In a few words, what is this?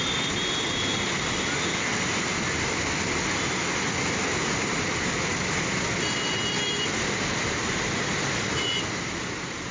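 dam spillway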